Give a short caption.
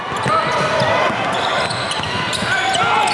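Gym sound from a basketball game.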